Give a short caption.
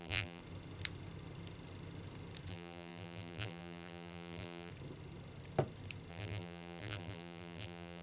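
Small, irregular metallic clicks and scrapes of a hook pick and tension wrench working the pins of a cheap padlock under heavy tension.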